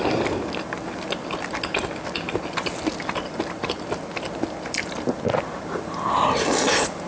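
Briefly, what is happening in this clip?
Close-miked eating.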